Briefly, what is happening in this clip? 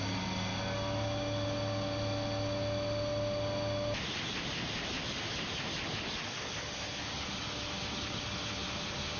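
Grain vacuum running steadily while moving soybeans, a machine hum with a steady whine.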